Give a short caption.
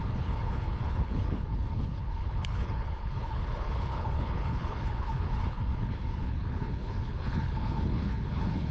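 Wind rushing over the microphone of a handlebar-mounted action camera on a road bike at about 30 mph, with road and tyre noise: a steady low roar with a thin constant whine running through it.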